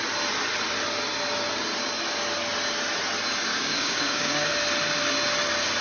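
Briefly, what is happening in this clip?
Euro Fine EF6239 1000-watt handheld vacuum cleaner running steadily, its motor giving a thin high whine over the rush of suction through the hose and brush nozzle.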